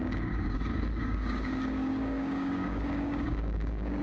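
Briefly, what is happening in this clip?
Dirt-track stock car's engine heard from inside the cockpit while racing.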